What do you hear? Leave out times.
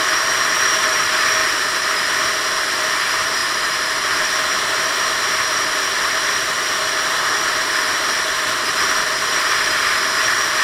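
Steady rush of wind and road noise on a helmet-mounted action camera while riding a Piaggio Beverly 500 scooter at road speed.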